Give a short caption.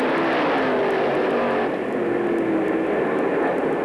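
Several dirt-track stock car engines racing at speed. Their pitch keeps rising and falling as one car after another comes through.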